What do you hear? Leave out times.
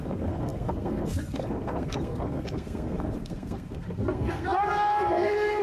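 Wind rumbling on the microphone.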